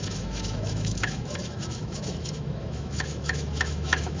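Light, sharp metallic clicks as a thin metal rod is poked into the tubes of a radiator core to clear them out: one about a second in, then about three a second in the second half. A steady low hum runs underneath.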